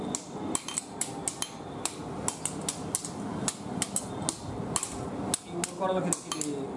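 Hand hammer forging a red-hot steel billhook blade on an anvil: quick, regular metal-on-metal blows, about three a second.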